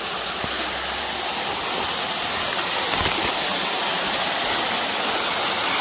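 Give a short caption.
Small waterfall pouring down a rock face into a shallow pool.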